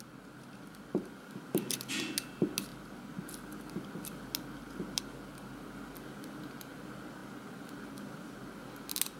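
Small metal clicks and scrapes of a hook pick working the pins of a CoBolt 50mm padlock under tension. The clicks are scattered, thickest in the first half, with a short cluster near the end.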